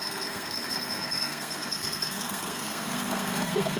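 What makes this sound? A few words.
power drill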